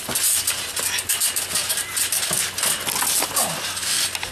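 Trampoline springs and frame creaking and squeaking, with repeated sharp clicks and thumps as wrestlers bounce and land on the mat.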